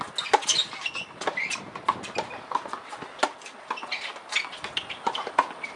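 Tennis balls being struck by rackets and bouncing on hard courts, from several courts at once: irregular sharp pops, with faint high chirps among them.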